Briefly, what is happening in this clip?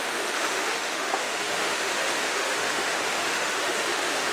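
Small forest waterfall spilling into a pool.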